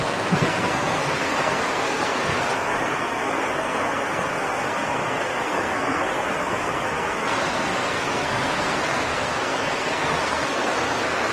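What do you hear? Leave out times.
Heavy rain pouring steadily, a dense even hiss of drops falling on leaves and waterlogged ground.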